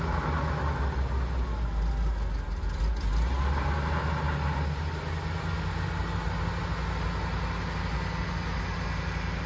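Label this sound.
truck engine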